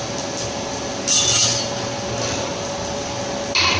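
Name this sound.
hammer on anvil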